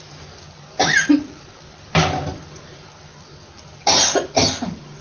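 A person coughing four times: single coughs about a second and two seconds in, then two loud coughs close together near the end.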